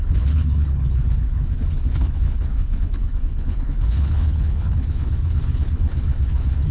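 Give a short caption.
Square-body pickup plow truck's engine heard from inside the cab while driving slowly, a loud low drone that rises and falls unevenly with a few brief dips; the owner says the engine is starving for fuel.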